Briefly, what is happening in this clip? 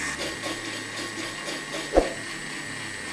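Countertop blender running, grinding walnuts and water into a smooth milk: a steady motor whir with a thin high whine.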